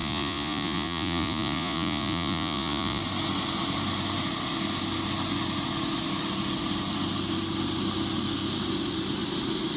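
Schwamborn BEF 320 EX concrete scarifier (Betonfräse) running steadily: a constant machine drone with a high, steady whine over it.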